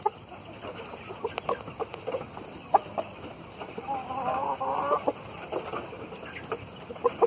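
Chickens clucking with short, scattered calls, with a longer wavering call about halfway through. Near the end a rooster starts a loud crow.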